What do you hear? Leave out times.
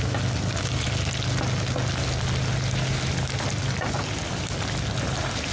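Onions and spices sizzling in hot oil in a frying pan on a portable gas stove, a steady frying hiss with frequent light clicks and scrapes of a wooden spatula stirring against the pan.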